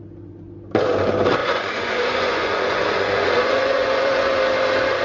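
Personal bullet-style blender switching on about a second in and blending a smoothie of milk and frozen fruit. It is rough and choppy for the first moment as the frozen pieces hit the blades, then runs with a steady motor whine.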